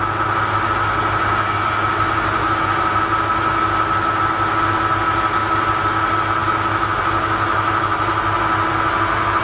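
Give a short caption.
Small metal-turning lathe running steadily with a whine while a brass piston spins in the chuck and is smoothed to size with 1500-grit wet-and-dry paper.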